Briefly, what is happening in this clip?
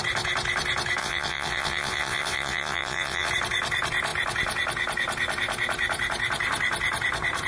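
Homemade single-cylinder, single-acting pneumatic piston engine running smoothly on compressed air, a rapid, even mechanical beat with each stroke.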